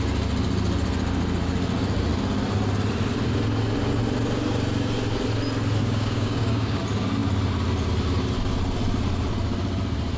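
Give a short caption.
Honda XR250 single-cylinder four-stroke dirt bike engine running as the bike is ridden around.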